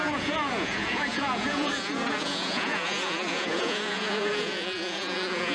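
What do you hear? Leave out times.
Several small two-stroke motocross bikes racing on a dirt track, their engines revving up and down so that the pitch wavers constantly as they go through the corners.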